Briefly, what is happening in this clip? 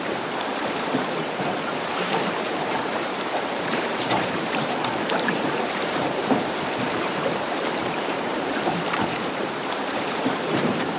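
Fast river water flowing around a drift boat: a steady rushing hiss with scattered small splashes and ticks.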